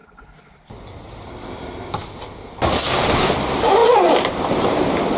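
Handling noises of a woodturner gearing up: a few light clicks and knocks as the metal tool rest is set against the log, then a louder stretch of rustling and clatter as a jacket is pulled on and a face shield is lowered.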